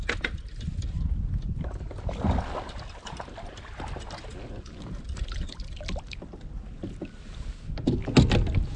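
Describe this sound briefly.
Wind rumbling on the microphone, with several sharp splashes and knocks as a hooked fish is fought beside a kayak and netted.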